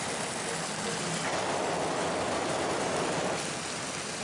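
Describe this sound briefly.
Whole chicken frying in oil in a wide steel pot, a steady sizzle, turned with wooden spatulas.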